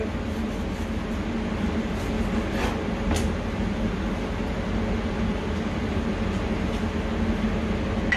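Steady ventilation hum of a commercial kitchen, with a couple of short clicks about three seconds in from a knife cutting through a sandwich onto a plastic cutting board.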